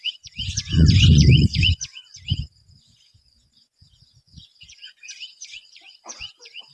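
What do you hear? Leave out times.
Birds chirping in three bouts of fast, repeated high notes, over a steady high-pitched trill.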